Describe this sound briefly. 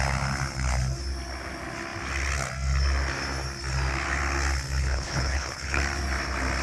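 Tron 7.0 electric 700-size radio-controlled helicopter flying aerobatics.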